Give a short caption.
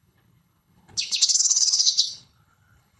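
Cucak kinoi leafbird singing.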